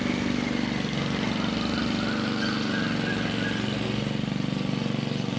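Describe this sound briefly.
Walk-behind rotary lawn mower's small engine running steadily under load as it is pushed across the grass, cutting.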